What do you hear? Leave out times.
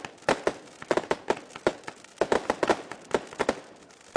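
Fireworks display.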